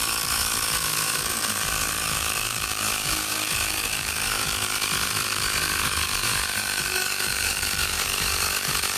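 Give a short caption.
Ryobi cordless tire inflator's compressor running steadily, pumping air into a plastic water bottle through a tire valve in its cap.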